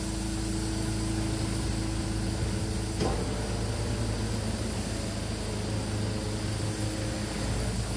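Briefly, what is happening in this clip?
Rotating-plate garbage truck running its compaction cycle: a steady mechanical hum from the engine and hydraulics.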